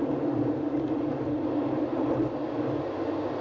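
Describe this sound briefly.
Road and engine noise inside a Toyota Vellfire's cabin while driving, sped up to triple speed so it sounds higher-pitched.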